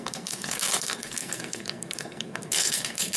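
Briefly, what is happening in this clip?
Foil wrapper of a trading card pack crinkling and crackling as it is handled and torn open.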